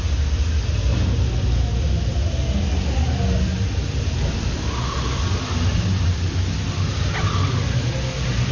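A steady low rumble around a water-ride raft moving through a lagoon, with a few faint higher sounds coming and going over it.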